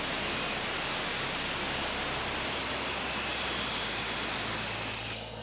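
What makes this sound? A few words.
angle grinder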